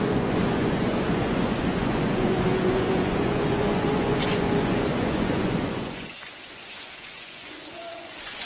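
Waterfall's steady rushing of falling water. It cuts off sharply about six seconds in, leaving a much quieter stretch.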